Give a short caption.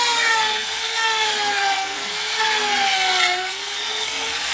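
Handheld electric trim router running at high speed, its bit cutting along the edge of a particleboard panel.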